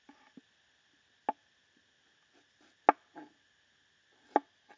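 A knife cutting through a ginger root and striking a wooden cutting board: three sharp knocks about a second and a half apart, with a few lighter taps between them, over a steady high-pitched background hiss.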